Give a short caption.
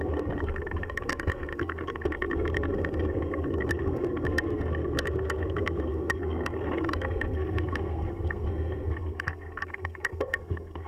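Bicycle riding along a tarmac path: wind buffeting the bike-mounted camera's microphone, with tyre rumble and frequent small rattles and clicks from the bike.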